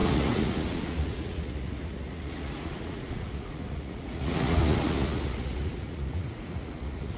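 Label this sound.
waves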